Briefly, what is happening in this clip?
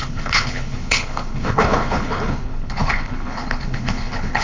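Hands opening a sealed box of hockey trading cards: irregular rustling and tearing of cardboard and wrapping.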